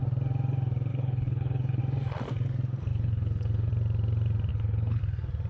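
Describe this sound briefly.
Motor vehicle engine running steadily at an even pitch while travelling over a rough dirt track, with a few knocks and rattles from bumps.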